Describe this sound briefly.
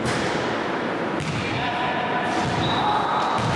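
Basketballs thudding on a sports hall floor and knocking off the backboard, a few irregular knocks echoing in the hall over a steady murmur of the room.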